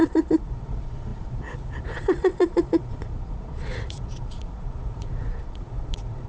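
A woman laughing in quick, even bursts, twice: a run of about ten at the start and a shorter run about two seconds in.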